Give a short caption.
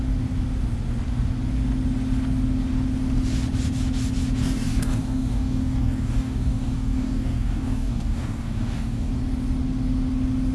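A steady low mechanical hum.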